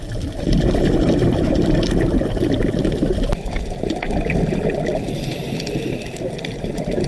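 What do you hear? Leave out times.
Scuba diver breathing through a regulator, heard underwater.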